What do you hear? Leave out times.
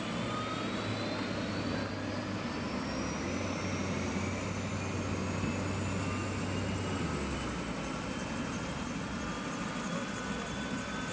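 Turbine helicopter running on the ground with its main rotor turning: a steady rush with high whines that climb slowly in pitch as the engine spools up.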